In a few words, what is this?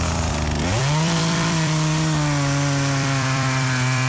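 chainsaw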